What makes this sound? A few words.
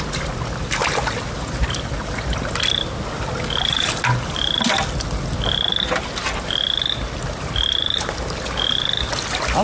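frog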